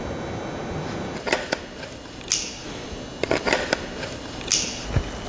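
A Leica Summilux-M 50 mm lens being handled and fitted to a Leica M9-P camera body: a series of five sharp metallic clicks, roughly a second apart, with a few softer ticks between them.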